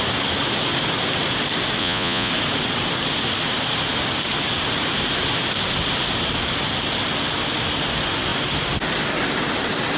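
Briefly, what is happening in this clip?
Hurricane wind and driving rain making a steady rushing noise.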